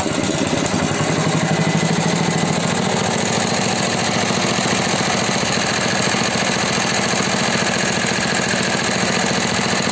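Small recoil-start petrol engine idling steadily with an even, fast pulsing beat, just after being pull-started. It drives the V-belts over the tensioner pulley that serves as the clutch.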